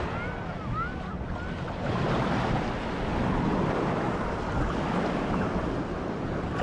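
Ocean surf with wind buffeting the microphone, a steady rushing noise that swells and eases. A few faint, high, squeaky chirps come early in the rush.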